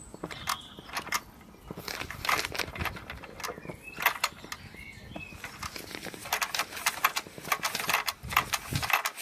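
Wilesco D20 model steam engine running, its cylinder, crosshead and flywheel giving a quick, uneven run of light mechanical clicks and knocks.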